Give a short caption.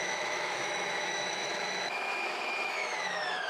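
Ninja Creami ice cream maker running a re-spin cycle, its motor whining steadily as the blade works a frozen pint of ice cream that was still powdery into a creamy texture.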